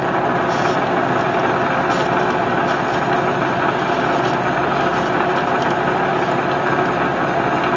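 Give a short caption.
Metal lathe running in back gear at about 175 RPM with the half nut engaged, a threading tool taking a light cut in stainless steel; the gear train gives a steady whine.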